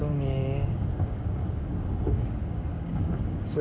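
Steady low rumble of a car heard from inside the cabin, with a man's voice briefly at the start and again near the end.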